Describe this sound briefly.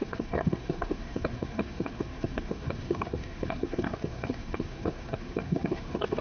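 Underwater crackle of snapping shrimp on a seagrass bed.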